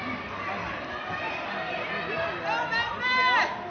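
Crowd chatter and shouting voices echoing in a gymnasium, with one loud, drawn-out shout about three seconds in.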